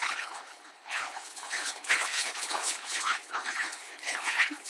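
Pug growling in play as she bites and tugs at a person's sneakers and laces, with a few short thumps from steps on the concrete floor at irregular moments.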